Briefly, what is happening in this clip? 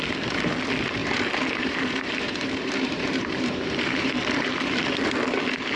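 Mountain bike tyres rolling over a gravel and dirt road: a steady crackling crunch that runs on without a break.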